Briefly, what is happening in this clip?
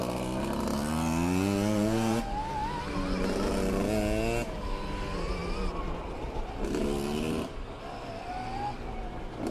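Dirt bike running along a rough woods trail, its motor pitch rising and falling again and again with the throttle.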